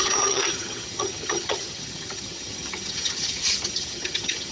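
Borg-Warner T-10 four-speed mainshaft assembly, its gears and bearing retainer, handled on a workbench: a short metallic clatter at the start, then a few faint ticks and taps.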